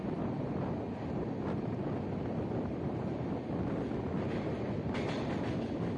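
Passenger train coaches rolling along the track, heard from the side of the moving coach with wind buffeting the microphone. There are a few wheel clicks over rail joints, most of them about four and a half to five and a half seconds in.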